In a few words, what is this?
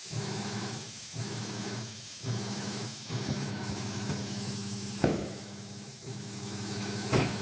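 paint sprayer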